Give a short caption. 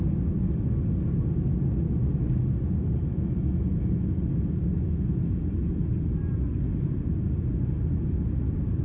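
Boeing 787-9 jet engines at takeoff thrust heard from inside the cabin, a loud, steady low rumble as the airliner rolls down the runway and lifts off.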